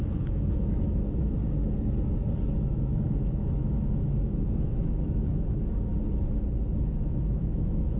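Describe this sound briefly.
Airbus A321LR airliner heard from inside the cabin: a loud, steady deep rumble of engines and airflow during the takeoff.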